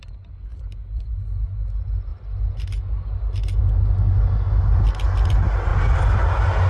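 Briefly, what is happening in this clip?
Union Pacific 4533, an EMD SD70M diesel-electric locomotive, approaching and passing close by.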